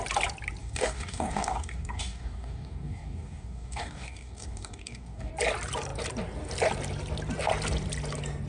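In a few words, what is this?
water splashing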